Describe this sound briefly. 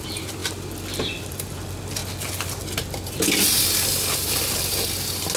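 Raw shrimp dropped by hand into a steel pot of hot water, with soft plops and light clicks against the pot.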